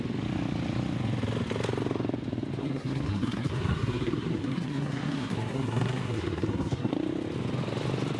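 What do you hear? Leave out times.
Several motocross bike engines running and revving as the bikes pull away one after another.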